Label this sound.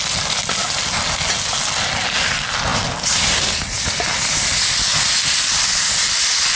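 frying steak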